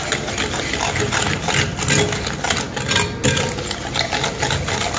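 Hand whisk beating eggs and sugar in a glass bowl: rapid, continuous clicking and tapping of the whisk against the glass as the sugar is mixed in to dissolve.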